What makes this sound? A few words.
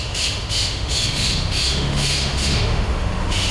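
bird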